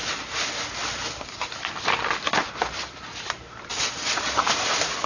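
Small cardboard boxes of nail gel strips handled and shuffled together in the hands: scattered light taps, scrapes and rustles of paperboard.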